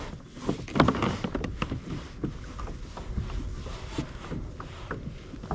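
Handling noise on a fishing kayak: scattered light knocks and clicks of tackle and hull, with a louder clatter about half a second in.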